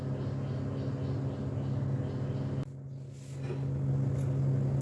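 A steady low machine hum. It dips briefly about two and a half seconds in, then carries on.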